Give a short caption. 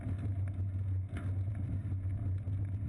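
Steady, loud low rumble of road vibration and wind picked up by a seat-post-mounted GoPro in its waterproof housing as the bicycle rolls along, with scattered small knocks from bumps in the path.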